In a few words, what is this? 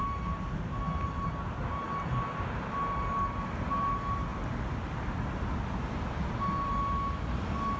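backup alarm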